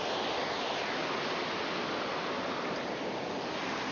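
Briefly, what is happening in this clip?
Fast-flowing water rushing steadily and evenly.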